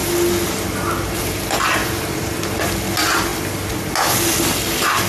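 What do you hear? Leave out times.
A metal spatula stirring a thick ground masala with vegetables and green cowpeas in a kadai, scraping against the pan about half a dozen times at uneven intervals. The mixture fries quietly in oil underneath.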